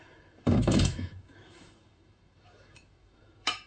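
Kitchen handling sounds of a butter knife against a ceramic baking dish: a dull knock about a second in, then a single sharp click near the end.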